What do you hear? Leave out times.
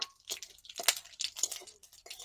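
Bay leaf, cumin seeds and whole garam masala spices crackling in hot oil in an aluminium kadai, with a spatula scraping and stirring the pan. A few scattered pops come first.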